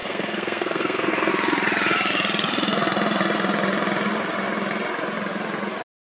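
A motor vehicle's engine running, growing louder over the first two seconds or so and then slowly fading, as a vehicle passing by.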